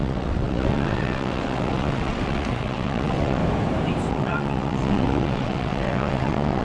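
Steady noise of beach surf mixed with wind buffeting the microphone.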